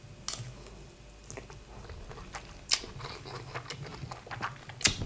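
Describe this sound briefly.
Close-miked chewing of a mouthful of rice and egusi soup, with many scattered sharp clicks throughout.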